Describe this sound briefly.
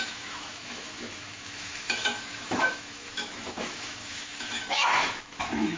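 Curry in a hot steel karahi sizzling and hissing as a little water is poured in.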